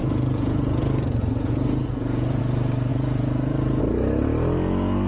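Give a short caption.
ATV engine running under changing throttle while riding a trail, its pitch stepping up and down.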